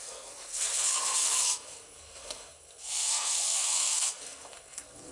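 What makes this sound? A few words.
spray can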